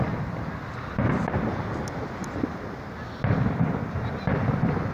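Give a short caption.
Fireworks display.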